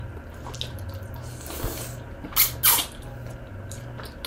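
Close eating sounds of a mouth working soup and fufu: wet smacking and sucking, with two louder sucks in quick succession about two and a half seconds in, over a low steady hum.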